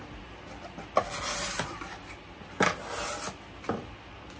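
Cardboard box being opened by hand: the flaps scrape and rustle, with sharp snaps about a second in, near three seconds and near four seconds.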